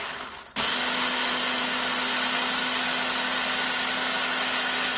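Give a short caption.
Electric hand blender with its chopper bowl attachment, mincing garlic cloves and parsley.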